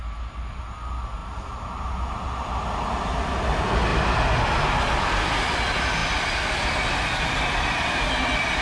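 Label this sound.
train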